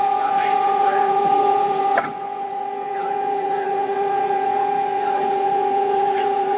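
CNC router's rotary tool changer working through a tool change: steady machine whine over a hiss, with one sharp clunk about one and a half seconds in, after which the hiss drops away.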